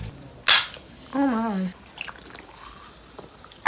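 An aluminium soda can of carbonated lemon-lime soda cracked open with one sharp pop of the pull tab, a little under a second in.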